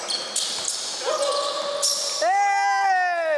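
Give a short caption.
Live basketball game sound on a hardwood court: sneakers squeaking in short rising-and-falling chirps.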